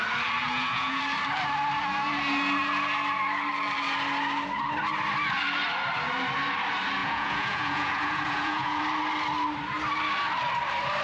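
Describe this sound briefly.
Drift car's engine revving up and held at high revs while its tyres squeal continuously through long slides.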